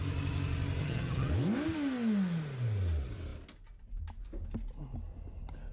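Motorcycle engine under a loud hiss, blipped once about a second in: the pitch climbs sharply and then falls back over about a second and a half. The engine sound stops before the end, and a few short knocks and clicks follow.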